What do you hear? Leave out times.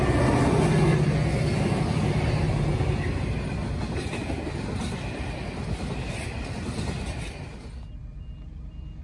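A train passing.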